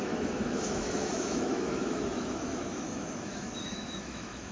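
Tram running along street rails, a steady rumble that is strongest in the first three seconds and then eases as it moves off, with a short hiss about a second in and another near the end.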